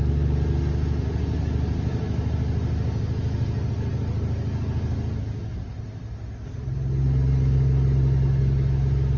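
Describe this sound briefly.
Semi truck's diesel engine pulling away under load with a faint high whistle.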